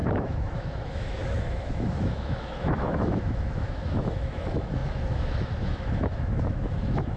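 Steady wind buffeting the microphone at skating speed, over the rolling of inline skate wheels on asphalt, with an occasional short stroke about every one to two seconds.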